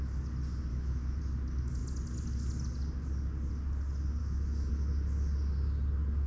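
Songbirds chirping in short high calls, with one quick trill about one and a half to two and a half seconds in, over a steady low rumble that grows a little louder toward the end.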